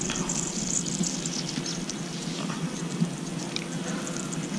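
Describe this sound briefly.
Silkworm pupae sizzling on a hot stone over a wood fire: a steady hiss with scattered small pops and ticks.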